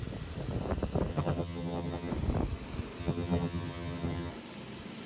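A large steel slewing ring bearing handled by hand on a bench: irregular low knocks and rumbles over a steady background hum, then a single sharp metallic tick near the end.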